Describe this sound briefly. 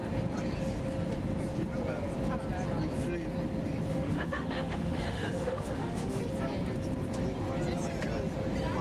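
Steady cabin noise of an Airbus A320-family airliner on approach: a constant rumble of engines and airflow with a steady mid-pitched hum running through it. Faint passenger chatter mixes in underneath.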